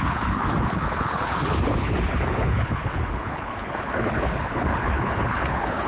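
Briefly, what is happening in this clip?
Steady outdoor city background noise: a continuous low rumble with hiss that swells and fades slowly.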